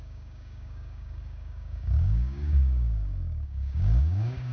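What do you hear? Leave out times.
Mazda MX-5 Miata's 2.0-litre four-cylinder engine heard at the exhaust tips.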